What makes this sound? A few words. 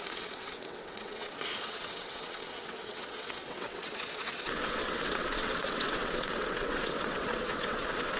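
frying fish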